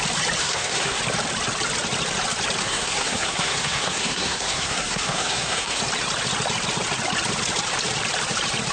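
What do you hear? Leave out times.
Waterfall rushing steadily.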